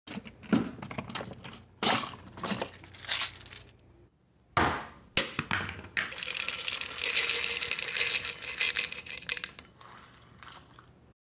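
Ibuprofen tablets poured from a plastic bottle rattle and clatter into a ceramic bowl for about four seconds, in the second half. Before that come several separate short knocks and clatters.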